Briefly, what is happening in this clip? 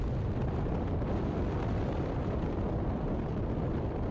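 Wind buffeting the microphone over a low, steady rumble from a distant ONCF electric passenger train running past.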